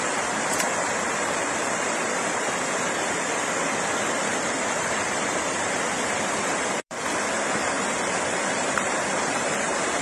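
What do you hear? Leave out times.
Flowing water: a steady, even rush with no tones or rhythm.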